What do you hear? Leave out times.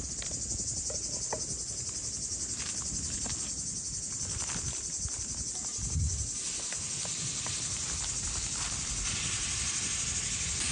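Steady high-pitched insect chorus over a wood fire with scattered crackles.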